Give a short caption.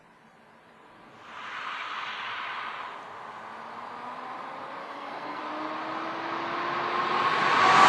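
Mercedes-Benz SLS AMG E-Cell on the move under its four electric drive units: tyre and wind noise with a faint whine that climbs in pitch as the car accelerates.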